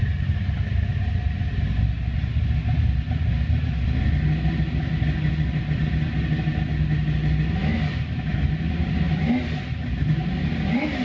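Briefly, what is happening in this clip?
1970 Chevrolet El Camino's 565 cubic-inch full-roller big-block V8 idling.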